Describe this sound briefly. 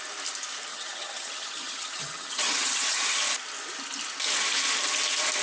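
Kitchen faucet running a stream of water over a CPU tower cooler's heatsink fins into a stainless steel sink. The hiss is steady.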